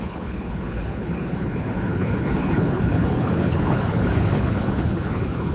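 Steel roller coaster train running along its track overhead, a rushing noise that swells to a peak about two and a half to three and a half seconds in and then eases off as it passes.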